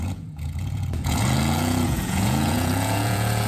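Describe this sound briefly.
OBS Chevy pickup's engine revving hard again and again while working through a mud bog.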